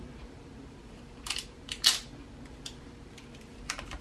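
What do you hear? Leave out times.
Light clicks and crinkles as a sheathing-tape 'sticky foot' on a bamboo skewer is pressed down onto a loose bamboo skewer lying on a granite countertop.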